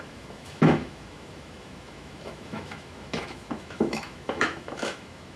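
Handling sounds on a worktable: one sharp knock about half a second in, then a scatter of light clicks and taps as the resin statue and sculpting tools are handled.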